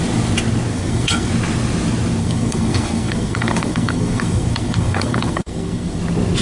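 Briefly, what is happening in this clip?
Camcorder handling and zoom-motor noise over a low steady hum: a faint whine.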